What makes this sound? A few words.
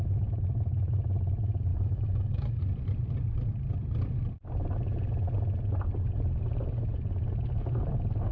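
boat engine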